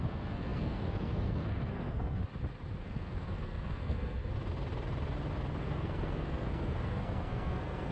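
A Sodi RT8 rental go-kart's engine running at speed, heard together with heavy wind rush on a kart-mounted action camera's microphone. It eases briefly about two and a half seconds in, then picks back up.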